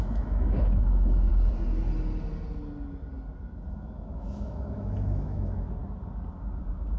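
Low traffic rumble heard from inside a car as an articulated city bus pulls past close alongside. The rumble is loudest about a second in, where a brief falling whine sounds, and then eases.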